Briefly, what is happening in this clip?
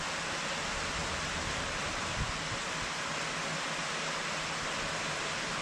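Heavy, steady downpour of rain, an even dense hiss.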